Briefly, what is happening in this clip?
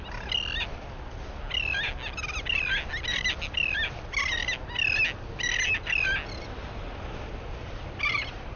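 A large mixed flock of resting shorebirds, mostly terns, calling continuously. Many short calls overlap in dense clusters, with brief thinner spells between them, over a steady low background noise.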